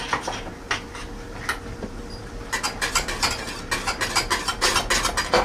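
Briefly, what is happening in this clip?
A utensil stirring gravy in a pot, clinking and scraping against the pot's sides.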